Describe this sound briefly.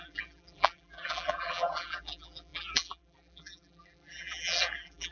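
Close-miked chewing of rice and mutton curry eaten by hand.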